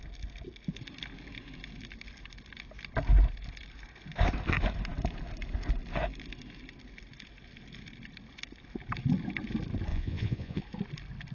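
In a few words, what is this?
scuba bubbles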